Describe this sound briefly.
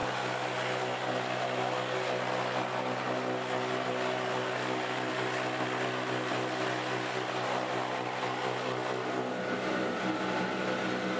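A 50-litre bowl cutter running, its knives spinning through meat emulsion in the turning bowl: a loud, steady machine hum carrying several steady tones.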